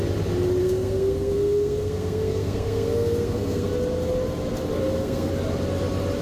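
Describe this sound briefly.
Interior sound of a 2008 New Flyer C40LFR natural-gas transit bus: the engine idles with a low hum.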